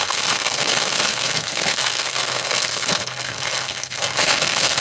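Small clear plastic bag crinkling as hands handle and fold it, in irregular rustling bursts.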